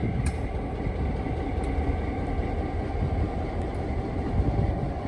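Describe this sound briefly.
Diesel locomotive engine running steadily as it pulls passenger coaches along the track.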